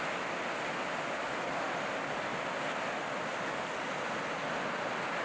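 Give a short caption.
Heavy ocean surf breaking on the reef, heard as a steady, even wash of noise with no single crash standing out.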